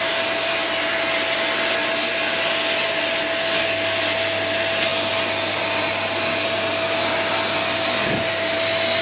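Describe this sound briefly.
Canister vacuum cleaner running steadily with a constant whine, its hose nozzle working over a fabric armchair's upholstery.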